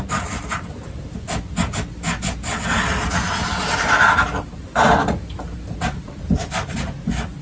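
Charcoal pencil scratching faintly on drawing paper in many short, irregular strokes as line details are drawn in.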